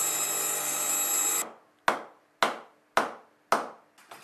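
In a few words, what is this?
hammer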